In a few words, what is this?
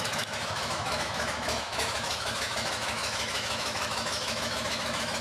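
motorcycle engine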